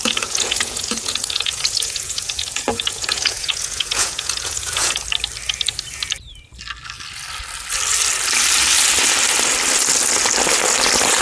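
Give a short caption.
Battered pig intestine pieces deep-frying in a wok of hot oil, a steady sizzling and bubbling.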